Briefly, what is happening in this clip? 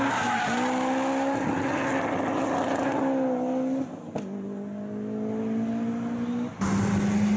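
Cars on a race track.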